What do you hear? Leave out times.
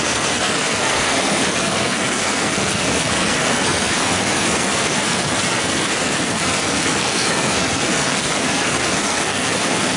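Heavy rain mixed with hail pouring down, a loud steady hiss.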